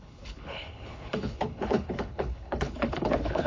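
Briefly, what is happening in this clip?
A long-handled utensil stirring green juice in a large dispenser jar.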